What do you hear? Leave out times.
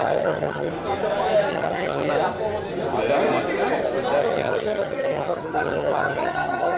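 Crowd chatter: many voices talking and calling out over one another, with no single voice standing out.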